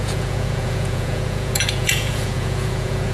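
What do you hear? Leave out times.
Metal parts and hand tools clinking against a metal workbench.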